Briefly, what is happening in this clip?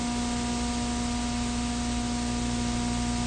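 Steady electrical buzz on one pitch with its overtones, over a low mains hum and constant hiss; it stays unchanged throughout.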